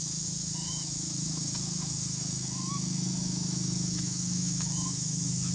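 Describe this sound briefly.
Steady high insect drone over a low steady hum.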